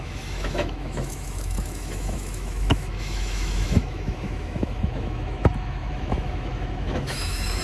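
Huina 580 remote-control excavator's electric drive gearing and tracks running with a steady mechanical clatter as it tracks down a steep dirt slope, with a few sharp clicks along the way.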